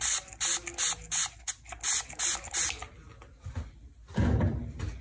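Quick rhythmic hissing strokes, about three a second, from cleaning a hen's wound, stopping about three seconds in. About a second later comes a sudden loud thump, the loudest sound, which dies away within a second.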